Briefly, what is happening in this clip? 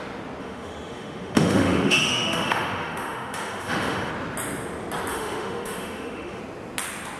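Table tennis ball being played in rallies, clicking off the paddles and pinging on the table with an echo.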